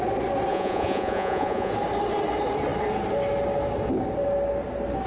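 Inside a Rinkai Line electric commuter train as it runs and brakes into a station: a steady rumble of wheels and car body, with the motors' whine held in several steady tones. The sound eases off in the last second or so as the train slows to a stop.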